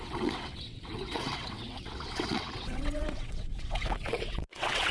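Shallow pond water sloshing and splashing as a person wades through it and grabs at netted fish with his hands. The sound cuts out sharply near the end, and the splashing comes back louder.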